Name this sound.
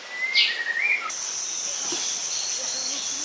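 birds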